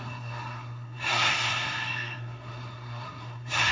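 A man taking deep breaths from the diaphragm through a wide-open mouth: a long, loud breath about a second in and a shorter one near the end.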